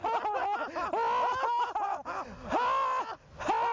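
A high, wordless voice wailing in a quick run of short rising-and-falling cries, then two longer held cries near the end.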